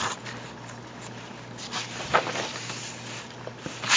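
Paper pages of a handmade journal being handled and turned by hand: a few soft rustles, then a louder page flip about four seconds in.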